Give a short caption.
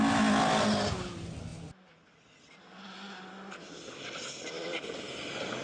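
Rally cars passing at speed one after another on a loose gravel stage, their engines revving hard with the pitch rising and dropping in steps.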